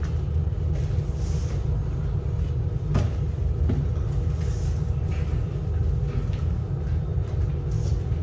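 A steady low rumble, with scattered light clicks and scuffs from Rottweiler puppies' claws and paws on a tile floor as they play.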